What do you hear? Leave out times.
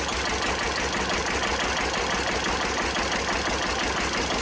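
1941 Witte CD 12-horsepower single-cylinder diesel engine of a generator plant, running steadily with an even beat of firing strokes.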